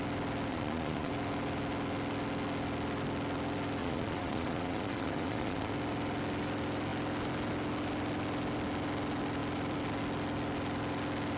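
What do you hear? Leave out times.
A loud, steady engine drone with an unchanging hum, no breaks or changes.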